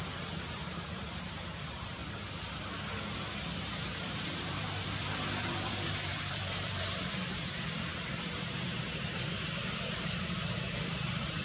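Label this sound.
engine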